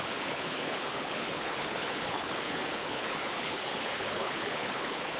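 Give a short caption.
Steady rushing of a stream, an even wash of water noise.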